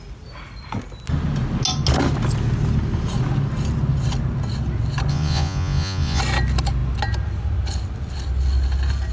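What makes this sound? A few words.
impact wrench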